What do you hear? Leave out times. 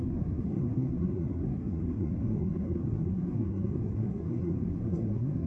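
Steady low drone of jet engines and rushing air inside a Boeing 737's passenger cabin in flight, heard from a seat by the wing, with a faint steady whine above it.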